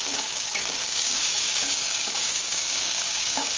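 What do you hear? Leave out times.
Chopped onions and green chillies sizzling in hot oil in a steel kadai as they are stirred, the spoon scraping and clinking against the pan at irregular intervals.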